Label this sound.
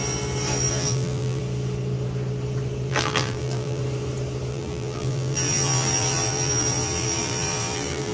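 table saw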